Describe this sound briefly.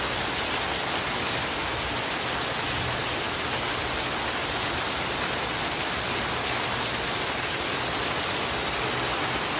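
Steady, even downpour of monsoon thunderstorm rain.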